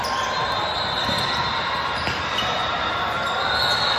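Basketball being bounced on a gym court during a game, over steady gym background noise.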